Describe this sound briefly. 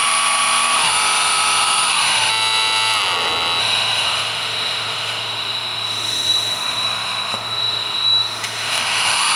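Parkside 20 V cordless oscillating multitool running unloaded with no blade fitted. The motor spins up with a rising whine and holds at high speed.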